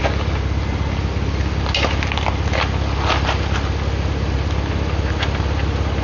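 Jeep Wrangler's engine idling low and steady as it crawls down a steep rock slab, with a few sharp crackles and crunches of tyres on rock and grit, the loudest about one and a half seconds in and another near the end.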